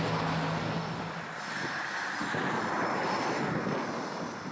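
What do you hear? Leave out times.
Amtrak diesel passenger train running past across open country, a steady rush and rumble of the locomotive and its cars' wheels on the rails.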